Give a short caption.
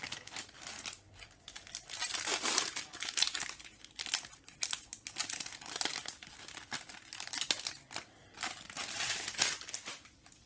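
Trading-card pack wrappers crinkling and tearing as packs are opened and the cards handled.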